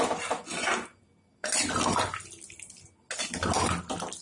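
Diced potatoes being stirred with a spatula in a steel pan of water, the liquid sloshing and the spatula scraping the pan in three strokes of about a second each.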